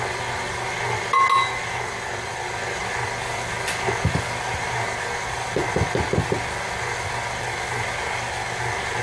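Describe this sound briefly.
KitchenAid Artisan stand mixer running steadily, its dough hook kneading bread dough in the stainless steel bowl.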